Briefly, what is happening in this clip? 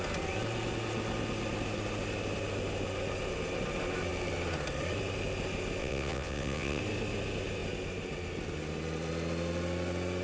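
Kawasaki Z900RS inline-four with a full-system exhaust, idling.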